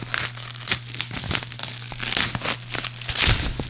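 A paper mailing envelope being torn open close to a microphone: crinkling and crackling paper, with the loudest rips in the second half.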